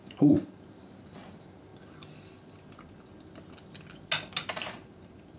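A man eating a piece of sapodilla: a short "uh" just under half a second in, then a quick run of four or five wet mouth clicks and smacks of chewing near the end.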